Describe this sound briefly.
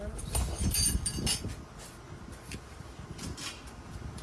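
Scattered clicks and light metallic clinks of a Subaru CVT valve body and its transmission solenoids being handled on a bench.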